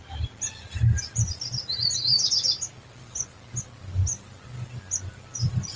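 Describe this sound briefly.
House sparrows chirping.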